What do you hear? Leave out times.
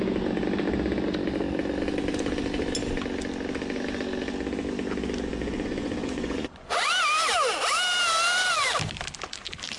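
Husqvarna T540i XP battery top-handle chainsaw running and cutting wood.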